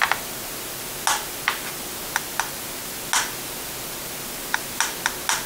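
About a dozen small, sharp clicks at irregular intervals: a paintbrush tapping and scraping against a watercolor palette while mixing paint in its well.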